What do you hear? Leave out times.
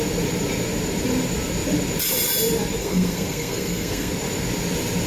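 Cooking at a teppanyaki griddle: a steady low rumble, with metal spatulas scraping and clicking on the steel plate a few times.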